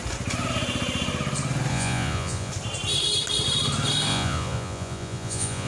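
Motorcycle engine running as the bike pulls away, its revs rising and falling a few times.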